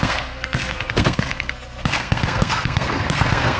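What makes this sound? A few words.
gunfire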